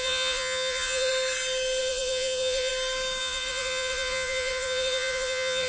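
Portable handheld vacuum cleaner running at full speed on car carpet: a steady high motor whine with a hiss of rushing air.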